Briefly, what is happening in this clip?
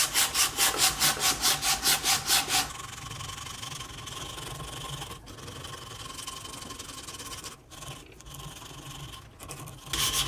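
Sandpaper rubbed by hand over a carved wooden axe handle.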